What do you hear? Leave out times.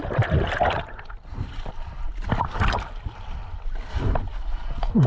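Irregular splashing and gurgling of seawater as a diver moves in the water at the side of a kayak, the camera dipping in and out of the surface.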